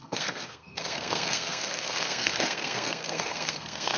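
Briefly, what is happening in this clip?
Cardboard box being unpacked by hand: irregular scrapes, tearing and rustles of cardboard and tape.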